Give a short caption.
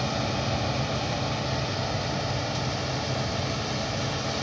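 Claas Dominator 88 combine harvester working a grain field, its engine and threshing machinery making a steady distant drone.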